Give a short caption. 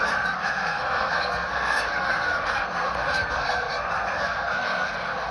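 A large flock of wild geese calling continuously as they fly overhead, a dense unbroken chorus of many overlapping calls.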